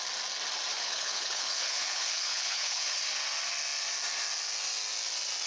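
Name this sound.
truck engine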